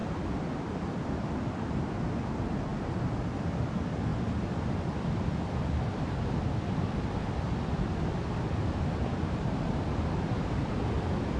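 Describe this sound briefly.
Steady rush of a mountain stream's waterfalls and rapids running in heavy flood flow.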